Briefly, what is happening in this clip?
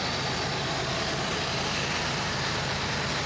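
Norfolk Southern GE ES44AC diesel locomotive, with an SD60 behind it, running past with a steady low engine rumble.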